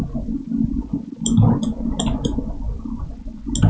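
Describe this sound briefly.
Three short runs of quick, sharp clicks from a computer mouse, a few clicks in each run, over a low steady hum.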